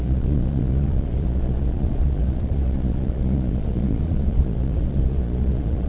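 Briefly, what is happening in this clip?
Wind buffeting the microphone: a steady low rumble.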